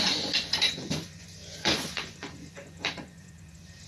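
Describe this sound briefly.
Knocks and clicks of a chair's tubular frame parts being handled and fitted together during assembly.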